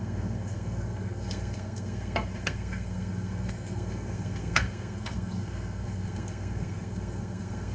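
Wooden spoon scooping vegetables and gravy out of a cast-iron Dutch oven, giving a few light clicks and taps against the pot, the clearest about four and a half seconds in, over a steady low hum.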